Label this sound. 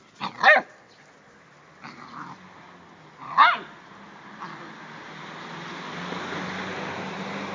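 dog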